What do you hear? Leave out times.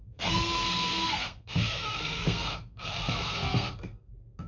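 Small cordless electric screwdriver running in about five short bursts, driving screws to snug a mounting bracket up against the back of a wall plate. The motor whine rises at each start and falls at each stop, with small clicks and handling noise between bursts.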